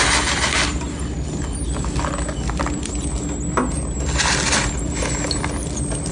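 Bacon bits shaken from a pouch and sprinkled by hand into a skillet of raw beaten eggs: short soft rustling and pattering bursts, one at the start lasting under a second and another about four and a half seconds in, over a faint steady hum.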